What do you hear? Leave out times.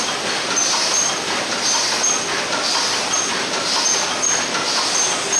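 Double-wall paper cup forming machine running.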